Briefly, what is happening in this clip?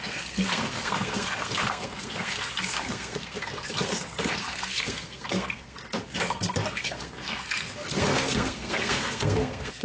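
Water splashing and sloshing in a stainless steel bowl as young cabbage leaves are swished and rinsed by hand.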